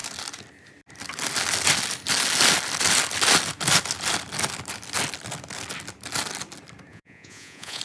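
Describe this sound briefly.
Thin plastic piping bag crinkling as it is handled and filled with mashed potato dough. It comes in two long loud stretches, with quieter rustling between.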